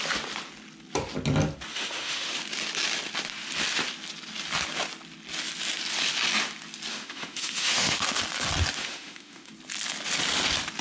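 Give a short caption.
Plastic bubble wrap crinkling and rustling as it is pulled off a hardback book, in several bouts with short pauses between and a few sharp crackles.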